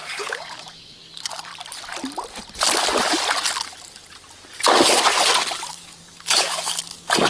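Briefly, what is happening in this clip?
Pike hooked on a wobbler thrashing at the water's surface beside a boat.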